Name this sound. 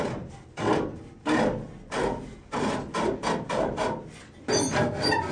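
hand tool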